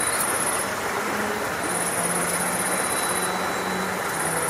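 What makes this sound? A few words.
insect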